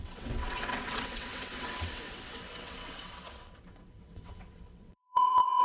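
A soft scratchy rustle for about the first three and a half seconds. Near the end comes a loud, steady single-pitch beep, the TV test-card tone, broken by a few glitch crackles and cut off suddenly.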